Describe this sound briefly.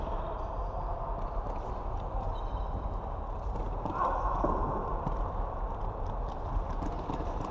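Floorball being played in a sports hall: a scattered clatter of stick-and-ball knocks and running footsteps on the hall floor, over a steady low mains hum.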